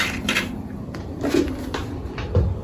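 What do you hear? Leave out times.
Small objects being picked up and set down on a hard shelf, giving scattered light clicks and knocks, with rubbing and brushing sounds in between as the surface is wiped and brushed clean.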